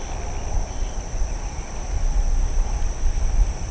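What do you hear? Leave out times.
Outdoor field ambience: a low rumble on the microphone under a steady high insect drone.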